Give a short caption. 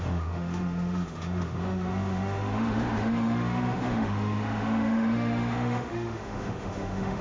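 Alfa Romeo 33 race car's flat-four engine, heard from inside the cabin, running hard at high revs.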